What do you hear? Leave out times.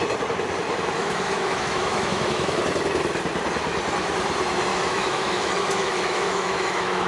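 WDP4D diesel-electric locomotive passing at speed.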